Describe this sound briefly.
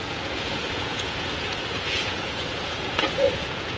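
Bitter gourd and onion masala frying in oil in an aluminium pot over a wood fire.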